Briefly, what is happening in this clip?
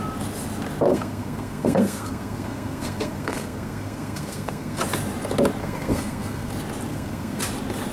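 Cardboard toy box with a clear plastic window being handled and turned over in the hands: scattered short knocks, taps and crackles of cardboard and plastic, over a steady low hum.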